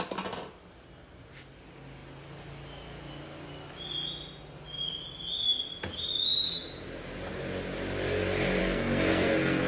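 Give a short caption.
Clicks and knocks of hands fitting a plastic spray bottle and lifting a wooden screen-printing frame out of its glass-topped exposure box.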